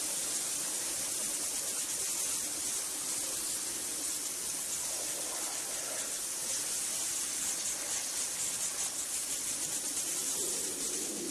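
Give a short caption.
Ultra-high-pressure abrasive waterjet cutting head running on a 94,000 psi pump and cutting a test part: a loud, steady hiss of the jet.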